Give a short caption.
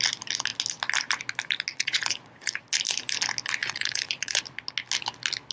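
Crinkling and tearing of a thin plastic wrapper being pulled open by hand: a rapid string of crackles and clicks, broken by two short pauses.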